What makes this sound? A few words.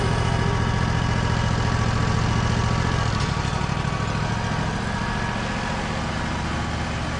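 sawmill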